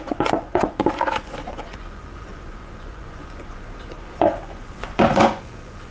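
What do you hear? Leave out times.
Chocolate-coated cereal being put into a plastic zip-top bag.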